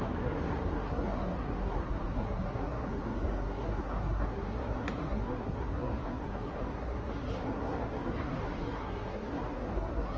Berlin: Vermessungspunkt Maybachufer / Bürknerstraße - Klangvermessung Kreuzkölln ::: 29.05.2011 ::: 00:07
Berlin, Germany, 29 May 2011